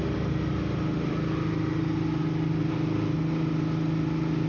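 Twin outboard motors running steadily at speed on a fast boat, a constant engine drone over the rush of the wake.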